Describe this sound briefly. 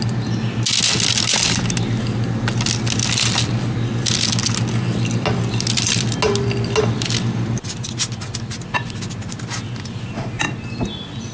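Silicone spatula scraping a sticky oat, nut and seed mixture out of a plastic bowl onto parchment paper in a baking tray, with crinkling of the paper and crunchy rustles of the loose oats.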